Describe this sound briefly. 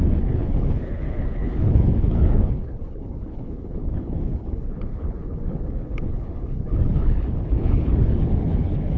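Airflow from a tandem paraglider in flight buffeting the camera's microphone: a loud, steady rumble of rushing wind throughout.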